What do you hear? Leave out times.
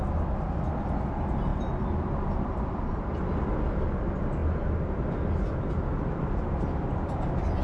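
Steady, low cabin noise of a jet airliner in flight: an even drone of engines and airflow.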